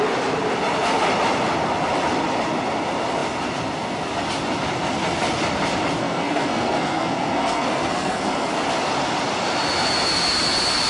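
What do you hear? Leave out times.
Long freight train of open box wagons hauled by an electric locomotive, running past close by: a loud, steady noise of rolling wheels and rattling wagons.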